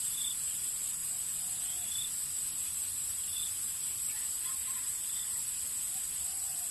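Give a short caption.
Insects droning steadily at a high, even pitch, with short scattered chirps over the top.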